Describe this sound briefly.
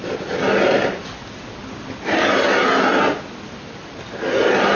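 A small kitchen knife drawn through puff pastry spread with cream cheese, against the baking paper beneath, cutting slits across the centre.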